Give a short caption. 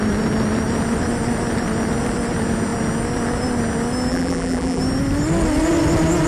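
Quadcopter drone's electric motors and propellers buzzing loud and close to the onboard camera, a steady droning whine.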